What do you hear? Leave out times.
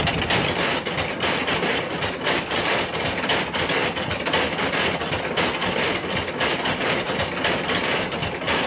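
Motor-driven multi-pestle stamp mill pounding red pepper in its mortars: a steady, rapid run of knocks as the pestles rise and drop in turn.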